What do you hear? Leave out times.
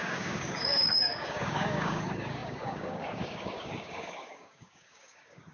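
Road traffic passing close by.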